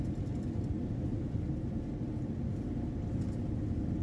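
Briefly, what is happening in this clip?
Steady, loud low rumble in the cabin of a Boeing 787-9 rolling on the ground, the jet engines and wheels heard together, with a faint steady hum above it.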